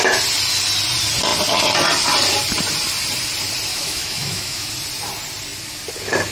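Hot oil sizzling around kachoris deep-frying in a kadhai, with a metal slotted spoon clinking against the pan as the fried kachoris are scooped out. The sizzle fades slowly as the pan empties; a few sharp clinks come at the start, a cluster about two seconds in, and two near the end.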